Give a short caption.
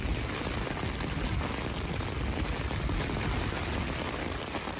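Rain pattering steadily on a Hilleberg Enan tent's flysheet, heard from inside, with wind gusts buffeting the fabric in uneven low rumbles.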